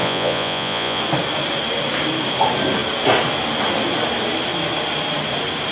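Steady room noise with a thin high-pitched whine running under it, and a few knocks and bumps. The sharpest knock comes just after the start and lighter ones follow over the next few seconds.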